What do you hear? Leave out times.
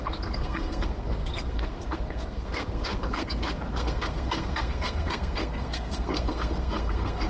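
Close-up eating sounds: chewing.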